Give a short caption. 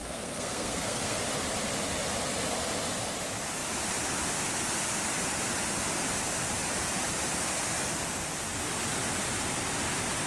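Flooded river pouring over a waterfall and rushing down its gorge, its muddy water in spate.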